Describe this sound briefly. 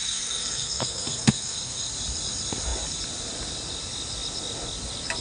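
Crickets and other night insects chirring steadily, with a few brief light clicks or knocks scattered through.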